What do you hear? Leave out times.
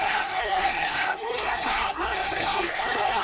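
A preacher shouting in a loud, impassioned voice, drawing out long held cries.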